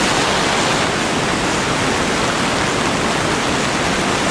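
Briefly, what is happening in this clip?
Heavy rain falling on a tent shelter and the ground around it.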